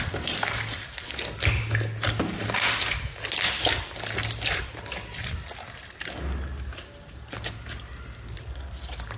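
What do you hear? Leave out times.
Hands squeezing and kneading a large lump of glitter slime mixed with beads and sequins, making a run of sharp crackling pops.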